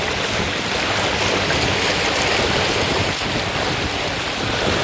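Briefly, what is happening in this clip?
Steady rush of water along the hull of a sailboat moving under sail, mixed with wind buffeting the microphone.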